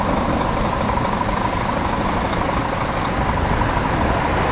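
Scania lorry's diesel engine idling steadily, with wind buffeting the microphone.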